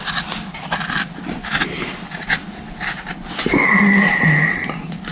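Quarter-inch V-tool being pushed by hand through wood, cutting in outline grooves: faint, short scraping strokes. About three and a half seconds in comes a short wheezy whistle lasting about a second.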